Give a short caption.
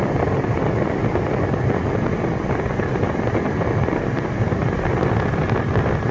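Steady road noise inside a moving car's cabin: a low tyre and engine rumble that holds even throughout.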